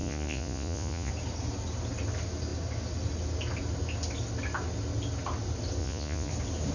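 Kitchen ambience: a steady low hum with scattered faint clicks over it.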